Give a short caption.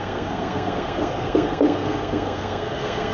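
Marker writing on a whiteboard: a few faint ticks and one short scratch of the pen tip, over a steady low hum.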